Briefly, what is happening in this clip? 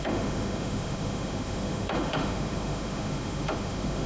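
Half a dozen short, sharp metallic clicks at uneven intervals as staples are pried out of a convertible hood's corner bow with a small pointed tool, over a steady low hum.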